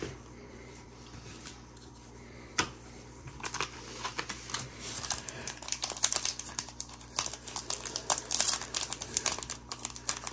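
A trading-card pack wrapper being handled and torn open: quiet at first with one sharp click, then rapid, irregular crinkling from about three and a half seconds in that keeps going.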